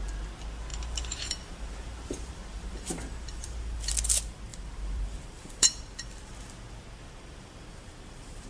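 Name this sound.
laminating machine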